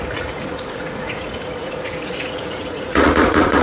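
Chicken pieces frying in masala in a pan, a steady sizzle; about three seconds in, a spatula stirs and turns the pieces against the pan, a sudden, much louder run of scraping and clatter.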